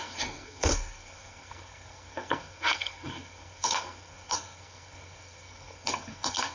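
A computer mouse clicking: short, sharp clicks, single and in quick pairs, scattered irregularly. The loudest, about half a second in, has a low thud to it.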